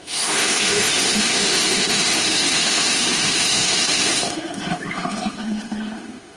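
Bathroom sink tap running hard into the basin for about four seconds, then turned off, followed by a couple of seconds of quieter splashing and dripping.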